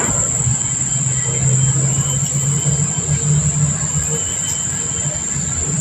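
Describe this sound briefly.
Steady, unbroken high-pitched insect drone, with a low steady hum underneath and a few faint clicks.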